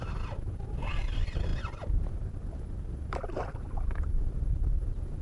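Wind buffeting the microphone and water lapping at a kayak, with a few brief sharp sounds.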